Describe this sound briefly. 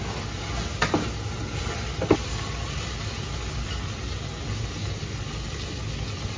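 Wooden spoon stirring food in a stainless steel pot.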